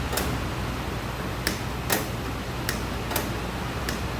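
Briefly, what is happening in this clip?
Hand sheet-metal shears (left/right-cut snips) cutting sheet metal in short bites.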